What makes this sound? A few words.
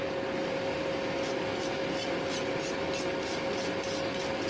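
wire brush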